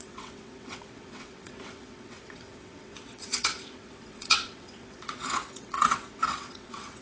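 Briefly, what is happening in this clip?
Close-up chewing of crisp arare rice crackers.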